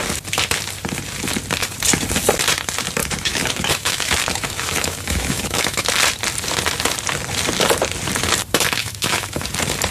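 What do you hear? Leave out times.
Blocks of gym chalk (magnesium carbonate) crunching and crumbling as they are crushed, a dense, unbroken stream of crackles.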